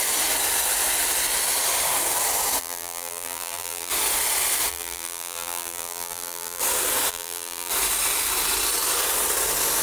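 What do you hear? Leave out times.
Rice grains streaming from a swinging cone-shaped pendulum.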